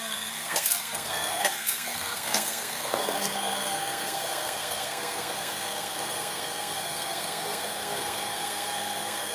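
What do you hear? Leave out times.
Electric hand blender running in a stainless steel pot, blending curd, mango and sugar into mango lassi.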